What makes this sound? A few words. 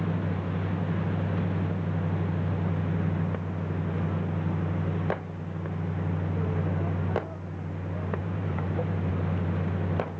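fireworks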